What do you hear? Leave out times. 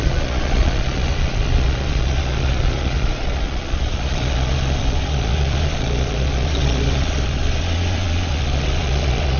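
Motorcycle engine running at cruising speed under wind and road noise, its note rising and falling gently with the throttle.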